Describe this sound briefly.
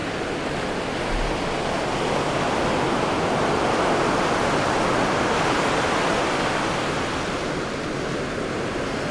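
Ocean surf breaking on a sandy beach.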